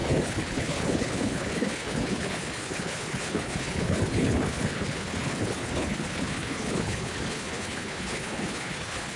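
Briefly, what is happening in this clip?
Heavy rain pouring steadily, with low rolling thunder rumbling up several times.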